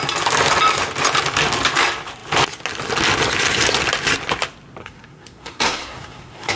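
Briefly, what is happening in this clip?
A plastic bag of tortilla chips crinkling and crackling as it is handled, its top twisted and clipped shut. The crinkling comes in long stretches with short pauses.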